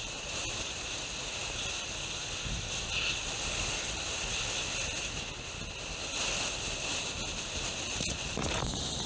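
Steady hiss of wind and rolling bicycle noise on a handlebar-mounted camera, with a few sharp knocks or rattles near the end.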